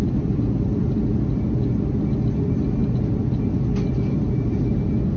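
Steady low rumble of an Airbus A330-300 airliner heard inside the cabin: engine and airflow noise, with a faint click about four seconds in.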